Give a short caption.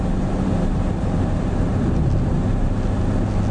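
Car on the move: a steady drone of engine and road noise with a low hum.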